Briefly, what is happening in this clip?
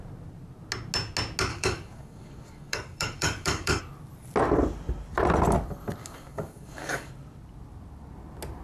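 Wood chisel pushed by hand, paring thin slivers of softwood from a hinge recess in a door edge: runs of sharp clicks as the blade cuts through the fibres.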